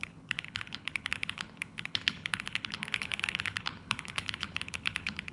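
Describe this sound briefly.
Steady fast typing on a Percent Studio Luna80 mechanical keyboard: a dense stream of keystroke clicks, broken by a couple of brief pauses.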